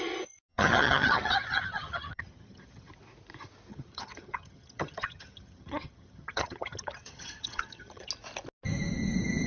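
A dog lapping water from a bowl: irregular small wet clicks and drips, after a louder noisy stretch in the first couple of seconds.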